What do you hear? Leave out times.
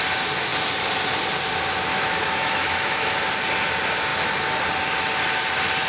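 The engines of a Handley Page Victor K2 tanker, four Rolls-Royce Conways, running steadily at low power with the aircraft standing still: a loud jet rush with a steady whine over it.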